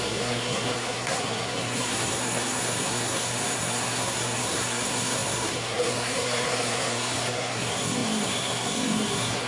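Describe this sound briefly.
CNC router's stepper motors whining in short runs as the machine steps the V-bit through its automatic touch-plate probing routine; the high whine starts and stops several times over a steady low hum.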